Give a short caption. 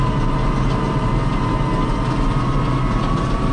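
Fendt Vario tractor heard from inside the cab while driving: a steady engine drone with a high whine from the drive that drifts slightly in pitch.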